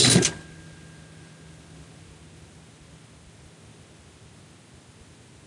caja registradora
open and close a cash register
cash, money, register